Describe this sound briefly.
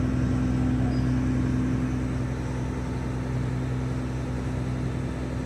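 Diesel engine of a roll-on roll-off river ferry.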